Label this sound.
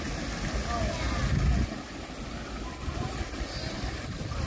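waterfall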